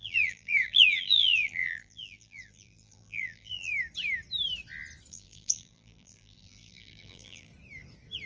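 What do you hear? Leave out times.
Green-winged saltator (trinca-ferro) singing: phrases of quick, falling whistled notes, repeated several times with short pauses between.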